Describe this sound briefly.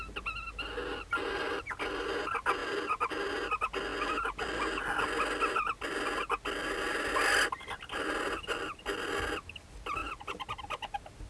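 Barn owl pair calling to each other over a prey delivery from the male, in repeated calls broken by short gaps.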